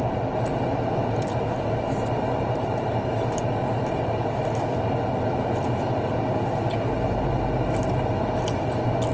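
Steady low hum of a running car, heard inside its cabin, with faint chewing sounds over it.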